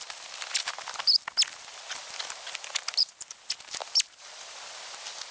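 Crinkly rustling of nylon camping gear being handled, a backpack and stuff sacks, with many small sharp clicks and scrapes scattered through it.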